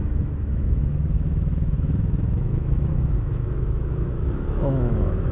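Yamaha NMAX 155 scooter's single-cylinder engine with a modified exhaust, running steadily at low speed in slow traffic, heard as an even low rumble.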